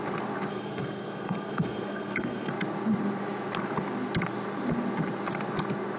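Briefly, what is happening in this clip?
Typing on a computer keyboard: irregular key clicks over a steady electrical hum.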